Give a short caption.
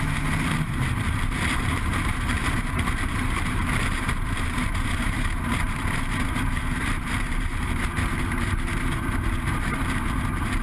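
Dune buggy's 2180cc air-cooled VW flat-four engine run hard down a quarter-mile drag strip, heard from the open cockpit under a heavy rush of noise.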